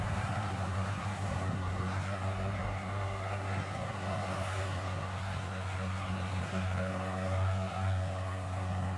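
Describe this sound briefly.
Diesel engine of a Komatsu crawler bulldozer running steadily, a deep constant drone with a faint whine that rises and falls in pitch.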